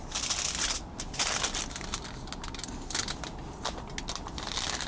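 Crumpled aluminum foil crinkling and rustling as it is handled, with a marker and ruler worked across it; a couple of sharp ticks stand out, one at about a second and a half and one near four seconds.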